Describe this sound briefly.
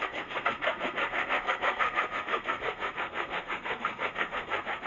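Hand saw cutting a strip braced on a wooden block, in quick, even back-and-forth strokes.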